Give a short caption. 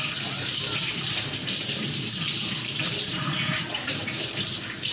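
Water running steadily from a tap into a sink.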